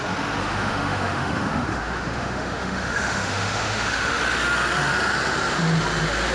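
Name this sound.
bus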